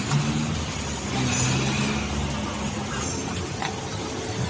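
Road traffic passing, its engines rumbling steadily, with one sharp click about four seconds in.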